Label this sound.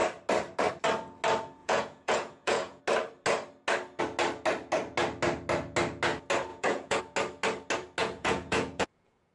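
hammer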